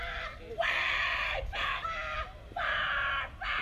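Young players' voices in three long, loud shouted cheers. Near the end comes one sharp crack of a softball bat hitting the ball.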